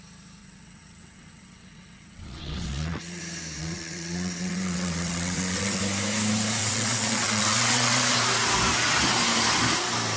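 Off-road 4x4's engine idling, then revved hard about two seconds in and held at high revs as the wheels churn through deep mud, with a rising hiss of spinning tyres and flung mud; the revs drop near the end.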